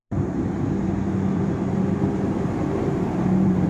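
Road traffic: heavy vehicles such as a lorry and buses running past on a multi-lane road, a steady rumble with an even engine hum. The sound drops out for a moment just after the start.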